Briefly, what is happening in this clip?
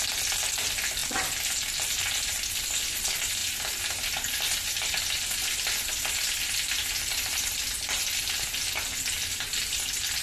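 Mustard seeds, urad dal and curry leaves frying in hot oil in an aluminium kadai for a tempering.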